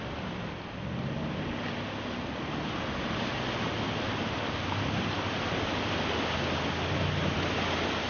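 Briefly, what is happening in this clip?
Range Rover wading through shallow lake water: the engine runs under the rush and splash of water pushed aside by the wheels and bow wave, growing louder as it comes closer.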